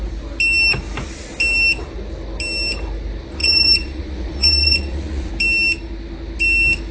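Growatt 5000ES inverter's alarm buzzer beeping, short high beeps about once a second. The beeps signal fault code 20: lost BMS communication with the lithium battery.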